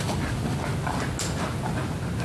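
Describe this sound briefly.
A bulldog breathing hard, faint.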